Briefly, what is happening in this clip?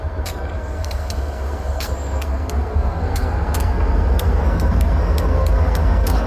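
Diesel locomotives of a freight train approaching at low speed: a deep engine rumble that grows louder as the lead unit draws near, with a faint whine that rises and falls, and many sharp clicks.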